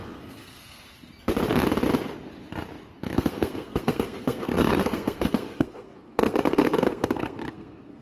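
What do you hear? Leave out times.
Aerial firework shells bursting in quick succession.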